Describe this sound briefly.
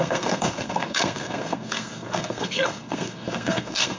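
A blade slitting the packing tape along the seam of a cardboard box: quiet scattered scrapes, clicks and tape tearing.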